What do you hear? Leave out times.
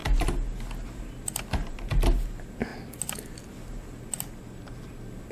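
Computer keyboard typing.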